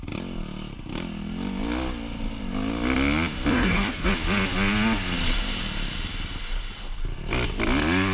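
Honda CRF150R's four-stroke single-cylinder engine revving hard under acceleration, its pitch climbing and dropping several times. It backs off briefly about seven seconds in, then climbs again.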